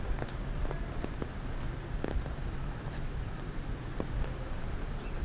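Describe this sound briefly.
Rain falling on wet city pavement: a steady hiss with scattered sharp drip ticks, over a low city rumble.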